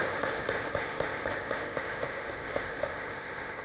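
Brief, light applause: one clapper stands out with steady claps about four a second over a faint scatter of others, dying away near the end.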